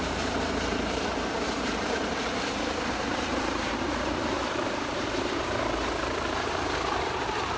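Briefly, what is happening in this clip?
Police helicopter's rotor and turbine engine, loud and steady as it flies low overhead and comes down to land, the pitch sliding slowly as it moves.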